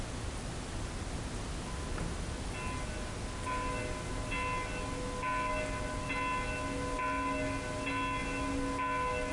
Ellend, Hangfarm, Magyarország - Meadow silence with bells of the surrounding villages
Pre-autumn silience evening with 7 o'clock bells of the village Ellend (400m) and then of the village Berkesd (3000m). We have dinner every day at 7pm, so this bell is also a sign of it.
(Bells are ringing also the next day 8am when someone from the village dies.)
This place is going to be a location for artificial soundscapes under the project name Hangfarm (soundfarm).